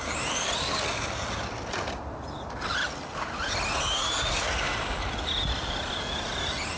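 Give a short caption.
Electric motor of a Dromida SC4.18 1/18-scale RC short course truck whining up in pitch in repeated bursts as the throttle is applied, with a few short knocks.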